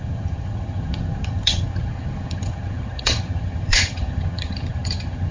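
Scattered sharp clicks and taps from a multi-bit screwdriver being handled and set to the screws of a Penn 704z spinning reel, the loudest about three and a half seconds in.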